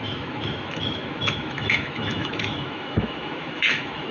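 An egg cracked against a glass mixing bowl and dropped in: a few light clicks, then one dull knock about three seconds in, followed by a short crackle.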